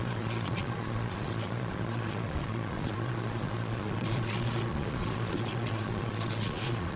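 A fine-tip pen drawing lines on watercolour paper: faint scratching strokes in a few short spells, with a single light tap about halfway through.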